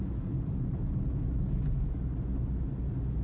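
Car cabin noise while driving: a steady low rumble of engine and tyres on the road.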